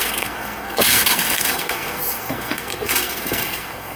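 A few knocks and clunks from someone stepping up through a travel trailer's entry door onto its floor, the loudest about a second in and a few lighter ones after.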